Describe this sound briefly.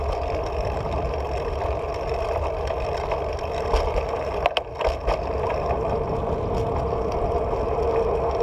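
Steady wind rush and tyre rumble from a bicycle rolling along an asphalt street, picked up by a handlebar-mounted camera.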